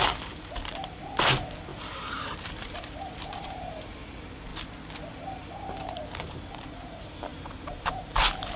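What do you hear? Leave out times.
Knife cutting through a head of green cabbage on a wooden cutting board.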